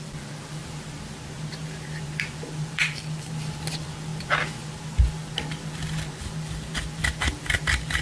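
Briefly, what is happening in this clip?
Slime being worked by hand: scattered sticky clicks and pops.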